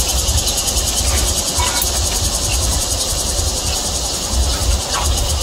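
Insects chirring in a steady, high-pitched chorus with a fast, even pulse, over a low, uneven rumble.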